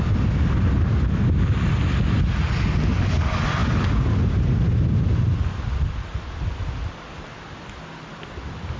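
Wind buffeting the camcorder's microphone in a heavy, irregular low rumble that eases off about six seconds in, leaving a quieter outdoor hiss.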